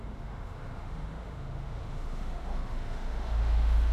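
Low rumble of road traffic, swelling over the last second as a vehicle passes close by.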